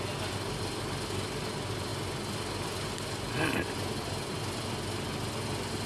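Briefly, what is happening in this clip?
Steady low background hum.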